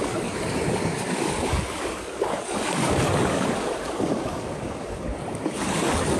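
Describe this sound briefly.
Water splashing and churning as a golden retriever paddles out through shallow lake water, over lapping waves and wind on the microphone.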